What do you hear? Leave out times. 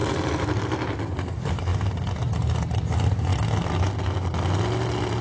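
Mud truck's engine running loud and steady at a fairly even speed.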